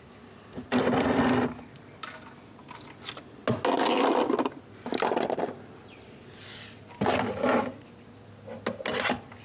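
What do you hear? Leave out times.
Small plastic toy wheelie bins knocking and clattering as a reacher grabber's jaws grip them and they are tipped against the rim of a larger plastic bin. The sound comes as irregular sharp knocks and short rattling bursts with quieter gaps between.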